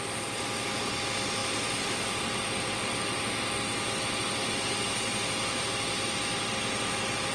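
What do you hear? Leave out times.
Parked Boeing 737's auxiliary power unit running: a steady rushing hiss with several constant whining tones.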